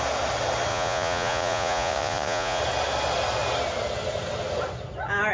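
Handheld hair dryer blowing steadily, then winding down and stopping about four and a half seconds in.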